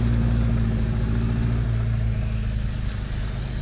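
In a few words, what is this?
SUV engine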